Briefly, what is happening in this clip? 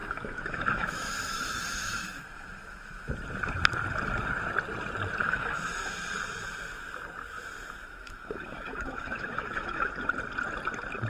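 Scuba regulator breathing heard underwater through a camera housing.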